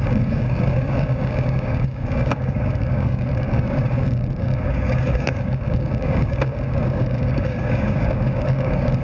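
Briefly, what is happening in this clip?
Steady rush of wind over a bike-mounted camera's microphone, with the hum of road-bike tyres on asphalt, riding at race speed in a pack.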